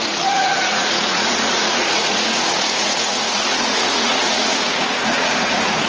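Engine of a stunt vehicle circling the wooden Wall of Death drum, running loud and steady, with a short dip near the end.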